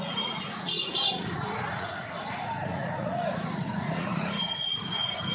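Busy street crowd: many people talking at once, with a low hum of traffic underneath. A high steady tone sounds briefly near the start and again for about a second near the end.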